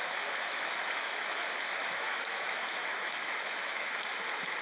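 Large theatre audience applauding and laughing in a steady, unbroken wash of clapping.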